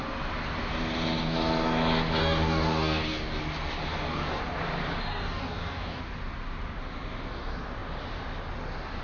全家便利商店台東大竹店, Dawu Township - Parking in the convenience store
Parking in the convenience store, Chicken crowing, Traffic sound
Taitung County, Taiwan, 2 April 2018